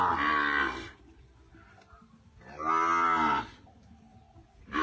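Young cattle mooing: three calls, each about a second long and roughly two seconds apart. The first is already sounding at the start, and the last runs on past the end.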